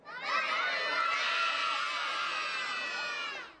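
A group of young children shouting together in one long, held cheer that starts a moment in and stops just before the end.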